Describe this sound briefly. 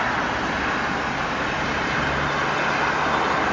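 Road traffic noise: motor vehicles running along a road.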